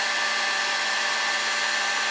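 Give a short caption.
Electric heat gun blowing steadily, its fan motor adding a constant whine over the rush of air, as it heats a model engine's case to loosen a piston pin.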